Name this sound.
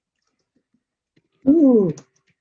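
keyboard typing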